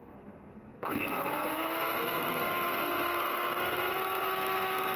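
Electric hand mixer (Scarlett) switched on about a second in, its motor spinning up with a rising whine and then running steadily as the beaters whisk two eggs in a plastic bowl; it cuts off suddenly at the end.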